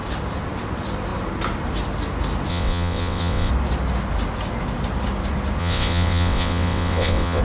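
Small paintbrush scrubbing a winch gear part in a tray of degreaser, making quick, even scratchy bristle strokes, about four or five a second. There are two light clicks near the end as parts are handled.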